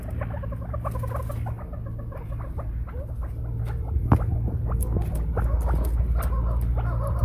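Young first-cross chukar partridges (chakor) making a stream of short, soft chirps, with scattered light clicks and one sharper knock a little past the middle.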